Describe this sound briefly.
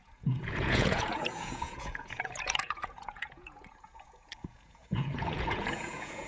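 Scuba regulator exhaust.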